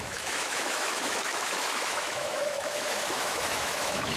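Shallow sea water lapping and trickling around hands holding a sea trout in the water, with a louder swish near the end.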